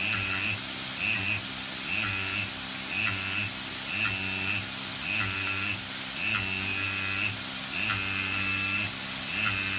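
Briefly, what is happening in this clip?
AKS Teknik PMT20A pneumatic marking chuck on a CNC lathe buzzing as its stylus scribes lettering into a metal face.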